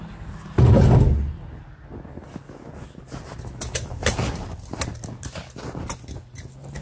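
A birch log dropped onto the stacked logs of a firewood sled: one loud, sudden wooden thunk about half a second in, followed by scattered lighter knocks and handling noises.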